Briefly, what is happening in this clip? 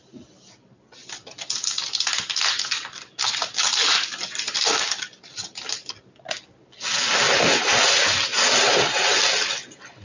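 Trading-card pack being opened: crinkling of the pack wrapper.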